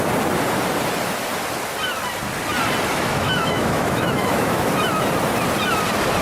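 Sea surf washing onto a shore, a steady rush of waves that swells as a wave breaks near the end. Faint short chirps repeat through the middle.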